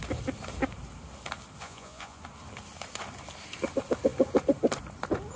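Flock of hens feeding from a dish on grass: scattered short pecks and clucks, with a quick run of them about four seconds in.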